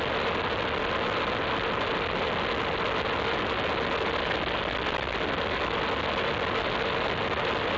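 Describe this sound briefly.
Loud, steady wind rushing over the microphone of a camera carried on a bicycle descending a mountain road at speed, with a faint steady hum underneath.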